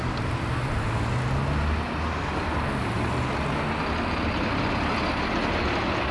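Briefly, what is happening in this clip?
Road traffic passing close by: diesel lorries and cars driving past with a steady low rumble of engines and tyres.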